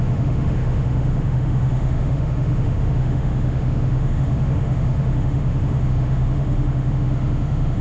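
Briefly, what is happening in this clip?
Truck engine and road noise heard from inside the cab while driving, a steady low hum.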